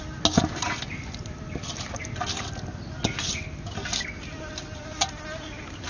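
Insects buzzing, with scattered light clicks and a sharp knock near the end.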